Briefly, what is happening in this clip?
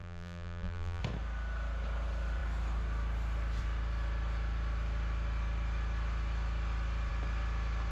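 Pneumatic nail gun firing nails into a wooden floor trim strip.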